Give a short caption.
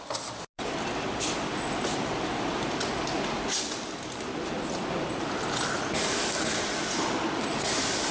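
Automatic bottle labeling machine running.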